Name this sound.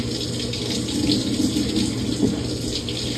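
washing machine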